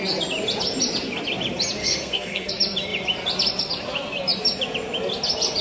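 Many caged Javan bush larks (branjangan) singing at once: a dense, unbroken tangle of rapid high chirps and trills, over a low murmur of crowd voices.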